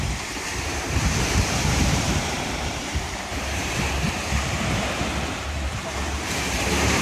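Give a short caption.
Sea waves breaking and washing in.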